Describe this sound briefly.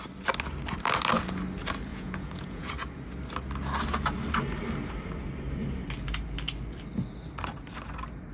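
Irregular clicks, knocks and scrapes of objects being handled.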